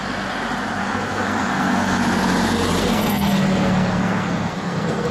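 A car driving past on the street, growing louder to a peak about three seconds in and then fading away.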